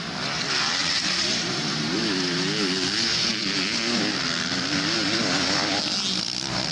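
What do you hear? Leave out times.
MX2-class motocross bike engines racing, revs rising and falling as riders take the jumps and corners, with more than one bike passing close.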